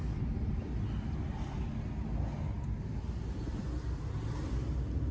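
Rental van on the move: a steady low rumble of engine and road noise that cuts in and out abruptly.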